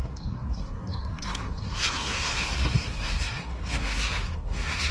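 Spinning reel being wound in short bursts, giving a whirring roughly every three-quarters of a second, over a low rumble. A small bird chirps a few times near the start.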